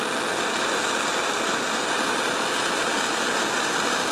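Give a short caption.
Propane torch flame burning with a steady hiss while heating a copper pipe joint for soldering.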